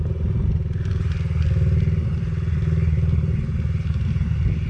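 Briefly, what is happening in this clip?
A small motorcycle engine running steadily at low revs, with scattered crackling and scraping of roots and soil being pulled out of the dirt.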